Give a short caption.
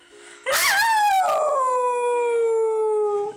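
A dog howling: long drawn-out calls that slide down in pitch.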